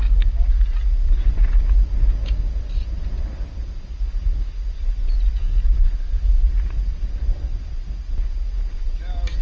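Wind buffeting the camera microphone as a steady low rumble, with a few faint scuffs and clicks of climbing on bare granite.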